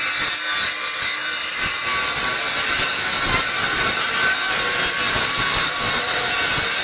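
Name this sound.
circular saw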